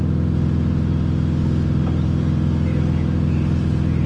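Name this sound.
fire truck engine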